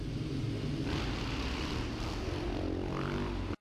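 KTM 690 SMC R's single-cylinder engine running loudly inside a road tunnel, stopping abruptly just before the end.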